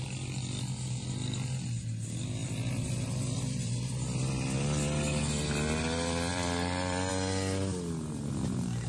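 Dirt bike engine running. Its pitch climbs as the rider revs it up past the middle, then drops back sharply about seven and a half seconds in and runs steady again.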